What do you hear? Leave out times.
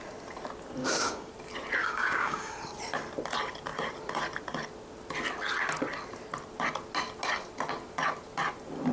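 A metal spoon stirring and beating a mayonnaise dressing in a small glass bowl, clicking against the glass.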